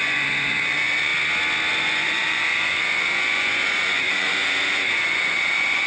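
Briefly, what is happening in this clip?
Triumph Street Triple R's 675 cc inline-three engine at track pace, its revs climbing and falling again and again through gearshifts.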